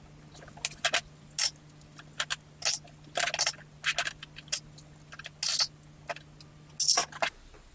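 Plastic sewing clips being snapped onto layered fabric edges one after another: an irregular run of sharp clicks that stops about seven and a half seconds in.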